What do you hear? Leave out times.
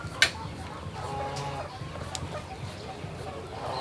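Domestic chickens clucking in short calls.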